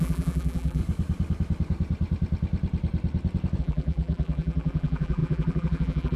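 Royal Enfield Continental GT 535's single-cylinder four-stroke engine running at low revs, giving a steady, even low pulsing beat.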